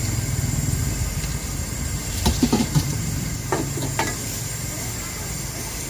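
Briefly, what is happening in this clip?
Street-stall ambience: a low steady engine hum of passing road traffic that swells and fades, over the sizzle of ragda on a hot iron tawa.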